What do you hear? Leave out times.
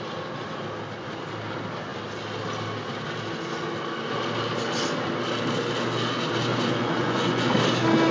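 Electric trolley car approaching along the track, its running noise and rail clatter growing steadily louder as it nears.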